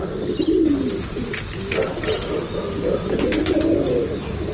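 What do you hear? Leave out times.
A group of pigeons cooing continuously, many low coos overlapping one another, with a few short sharp sounds among them, one of them a quick flutter of wing flaps.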